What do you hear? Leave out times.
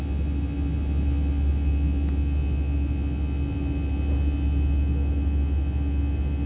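Airliner engine noise heard inside the passenger cabin in flight: a steady low rumble with a constant droning hum and a slightly wavering tone above it.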